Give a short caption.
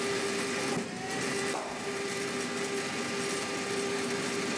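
Cricket bowling machine's spinning wheels running steadily.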